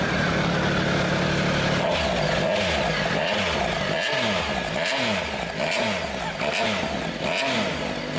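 Triumph Speed Triple RS's 1050 cc inline-three engine revving through its Arrow silencers with the bike standing in neutral. It is held at raised revs for about two seconds, then blipped over and over, about one rise and fall of revs every three-quarters of a second.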